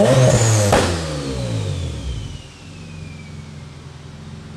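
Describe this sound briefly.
Turbocharged Acura TL Type-S V6 blipped through its exhaust about a dozen times, each rev rising and dropping quickly, with a high turbo whistle falling away after the revs.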